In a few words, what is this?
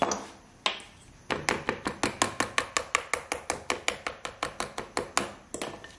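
bread stamp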